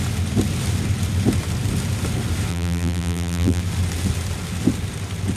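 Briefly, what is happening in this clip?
Inside a car driving on a flooded highway in heavy rain: steady engine and road noise with tyre hiss on wet pavement and rain beating on the car. A burst of hiss opens it.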